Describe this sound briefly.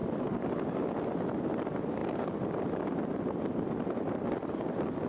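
Wind buffeting the microphone: a steady, loud rumbling rush with no clear goose calls standing out above it.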